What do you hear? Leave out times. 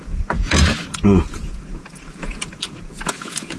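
Scattered light clicks and knocks of a spoon and plastic bowls being handled as food is dished out.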